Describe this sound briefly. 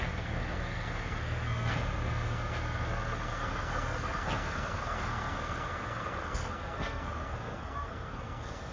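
British Rail Class 144 Pacer diesel multiple unit running slowly into the station: a steady low underfloor diesel drone.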